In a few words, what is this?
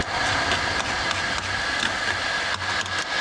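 forge blower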